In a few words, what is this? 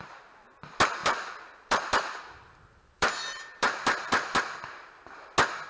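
pistol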